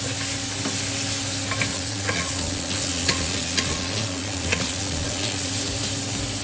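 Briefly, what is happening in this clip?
Cubed fish balls, garlic and sliced carrots sizzling in oil in a nonstick wok, stirred with a wooden spatula that taps and scrapes against the pan.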